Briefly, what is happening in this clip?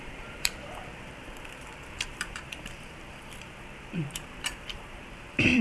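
Mukbang eating sounds: fingers tearing into a deep-fried crispy pork leg, with many small clicks and taps of a spoon and plate, and chewing.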